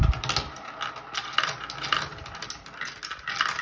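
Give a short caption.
Glass marbles rolling and clattering through a plastic marble-run track, a quick, irregular stream of small clicks as they hit the walls, pegs and each other.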